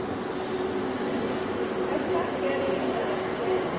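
Ice arena ambience: a steady hum under an even wash of noise, with indistinct distant voices in the stands.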